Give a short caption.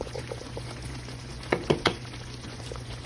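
Thick mixed-fruit chutney simmering in a pan: faint bubbling with small scattered pops over a low steady hum.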